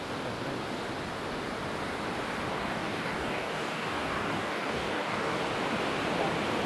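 Ocean surf on the beach: a steady rush of waves that swells slowly louder.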